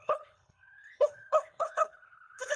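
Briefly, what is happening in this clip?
White-rumped shama (murai batu) singing: a run of short whistled notes.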